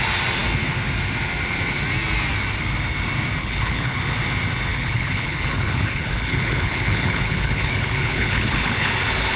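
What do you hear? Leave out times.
Onboard sound of a sport motorcycle at speed on a track: heavy wind rush over the microphone over an engine held at fairly steady revs, its pitch drifting gently up and down.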